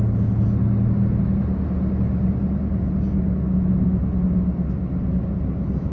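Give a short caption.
Car engine and road noise heard from inside the cabin while driving.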